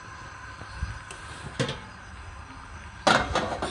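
Sharp clicks from handling a single-burner gas stove to light it: a couple of light clicks about two seconds in, then a louder knock followed by a few quick clicks near the end.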